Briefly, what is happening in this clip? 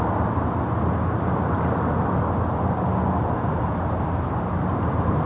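Lakeshore ambience: a steady low rumble of road traffic from a nearby road blended with gentle water at the pebble shore.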